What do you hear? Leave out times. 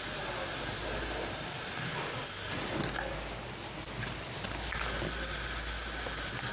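Aerosol can of shaving foam hissing as foam is sprayed out.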